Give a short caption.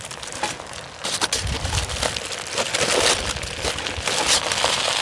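Campfire crackling and popping under a cast-iron Dutch oven, over a steady sizzling hiss from the steaming pot.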